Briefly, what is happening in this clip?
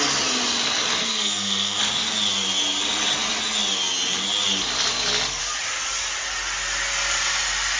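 A handheld corded power tool running continuously on wood.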